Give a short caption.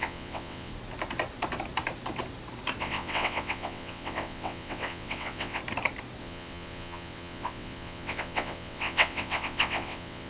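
Typing on a computer keyboard: runs of quick key clicks broken by short pauses.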